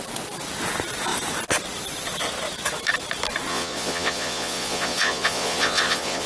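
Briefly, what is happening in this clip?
Knife shaving a bark-covered stick braced on a wooden round.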